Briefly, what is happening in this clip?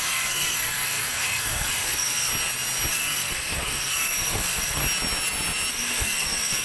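Electric angle grinder with an abrasive disc starting up and quickly reaching a steady high whine, grinding down a weld bead on a cast aluminium motorcycle engine crankcase. The pitch dips slightly now and then over a rough grinding noise.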